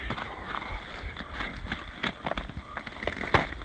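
Footsteps crunching on crusty snow, an irregular run of small crackling clicks, with one sharper click about three and a half seconds in.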